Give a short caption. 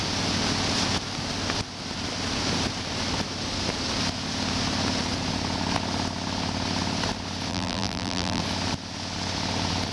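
Yamaha XV1600 Wildstar's V-twin engine running steadily at highway cruising speed, with wind rushing over the microphone.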